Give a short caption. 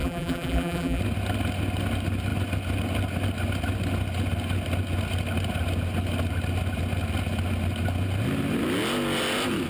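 Dirt-track race car engine running at speed, heard close up from an onboard camera, a loud steady drone.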